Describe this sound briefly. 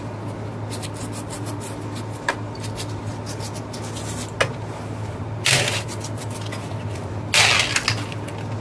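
A bristle brush scrubs small metal drill parts in a plastic tub of cleaning fluid, with a few sharp knocks.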